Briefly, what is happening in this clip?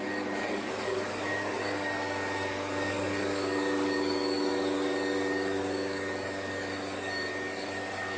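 Oreck upright vacuum cleaner running steadily as it is pushed over carpet: a continuous motor hum with several held steady tones.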